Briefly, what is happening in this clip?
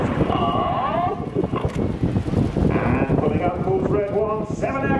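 Rushing jet noise from BAE Hawk T1 trainers' turbofan engines passing overhead.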